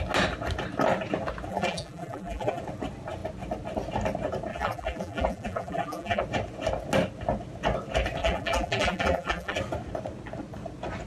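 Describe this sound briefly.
Hands handling a black plastic door-lock strip and its metal bolt against a door edge: scattered clicks, taps and light rattles, with a few sharper knocks.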